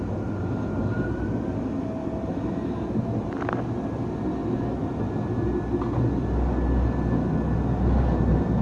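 Interior sound of an Alstom Citadis tram running: a steady low rumble and running noise with a faint thin motor whine, and a single click about three and a half seconds in. The low rumble grows stronger in the last few seconds.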